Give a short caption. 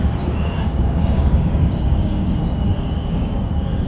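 Tram heard from inside the car as it pulls away and gathers speed: a rising whine climbs in pitch over the steady rumble of the wheels on the rails, getting louder toward the later part.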